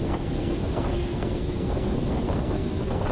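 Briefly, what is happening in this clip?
Electric multiple-unit local train gathering speed: a whine from the traction motors rises steadily in pitch over heavy wind and running noise.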